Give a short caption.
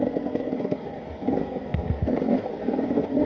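Husqvarna TE 300 enduro motorcycle engine running at low revs as it picks its way over loose rock, with many sharp clattering knocks from the bike and stones.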